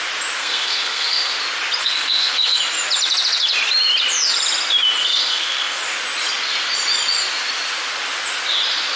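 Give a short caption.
Birdsong: several small birds chirping in short, quick calls, one after another, over a steady background hiss.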